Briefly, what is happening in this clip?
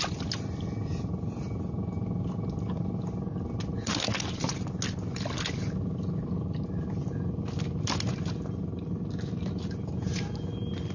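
A boat's engine running steadily at idle, with scattered knocks and scrapes from a net fish trap being handled in the boat.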